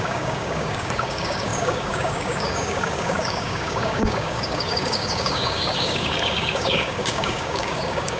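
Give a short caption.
Shallow river running over and between stones and boulders, a steady babble of flowing water.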